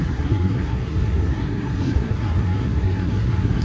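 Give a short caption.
Boeing 787-8 cabin noise on final approach.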